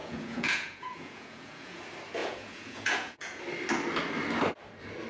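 Hand caulking gun being worked along door trim: a few short clicks and scrapes from the trigger and plunger rod as the caulk is squeezed out.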